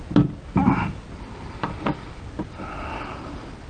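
Hands working the oil filter cover off a Zontes 310X engine: two sharp clicks half a second apart at the start, then a few lighter ticks, with a man breathing heavily.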